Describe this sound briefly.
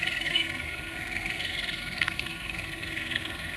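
A Romanian 060-DA (LDE2100) diesel-electric locomotive with a Sulzer 12-cylinder engine, running faintly as it approaches slowly.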